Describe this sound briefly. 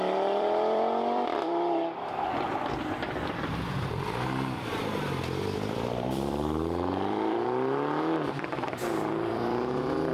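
Several performance cars in turn accelerating hard away, engines revving up through the gears, the pitch climbing and dropping again with each gear change.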